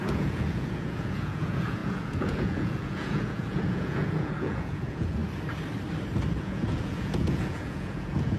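Violent IF1.5 tornado winds blowing hard and buffeting the phone's microphone: a continuous, heavy low rumble with gusty surges.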